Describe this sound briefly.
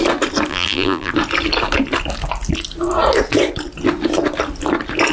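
Close-miked eating sounds of octopus hot pot with chewy jjolmyeon noodles.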